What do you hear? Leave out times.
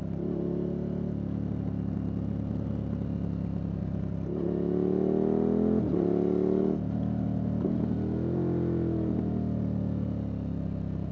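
KTM 1290 Super Adventure S's 1301 cc V-twin running through an aftermarket Wings exhaust, holding a steady note and picking up briefly in pitch several times.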